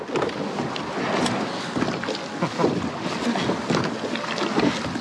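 Wooden oars being rowed in a small boat: splashing water and irregular knocks of the oars working in their locks. Wind buffets the microphone.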